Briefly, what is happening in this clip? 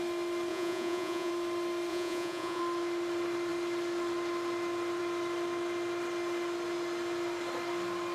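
CNC milling machine at work: the router spindle runs with a steady whine while the axis stepper motors hum underneath, their pitch stepping up and down with each move of the cut.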